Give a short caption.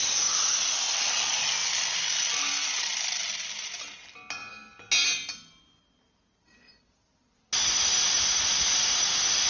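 Electric motor-driven brass wire wheel running with a steady high whine while it brushes rust off the knurled steel chuck of a vintage Miller Falls hand drill.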